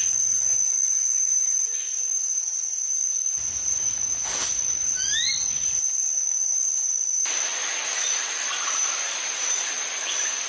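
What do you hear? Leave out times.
Forest ambience.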